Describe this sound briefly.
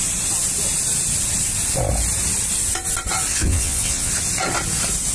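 Goat intestine and onions sizzling on a hot flat iron griddle while a steel scraper-spatula is scraped and tapped across the surface.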